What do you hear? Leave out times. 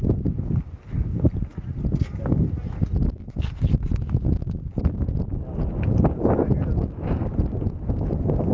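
Wind buffeting the camera microphone, a heavy, uneven rumble, with indistinct voices under it.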